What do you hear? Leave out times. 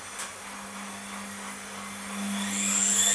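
Beko 2612C washing machine drum turning slowly with the load tumbling in a soft rhythmic slosh and a faint falling motor whine.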